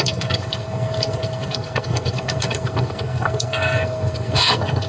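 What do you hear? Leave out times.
Close-up chewing of fried rice with crunchy bean sprouts, with scattered sharp clicks of a spoon against a small skillet, over a faint steady hum.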